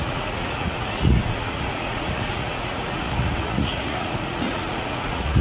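Mazda CX-9 engine idling steadily and quietly, heard close up in the open engine bay; it is running smoothly, with so little noise that the owner says almost nothing can be heard. A few short low thumps come through, about a second in and near the end.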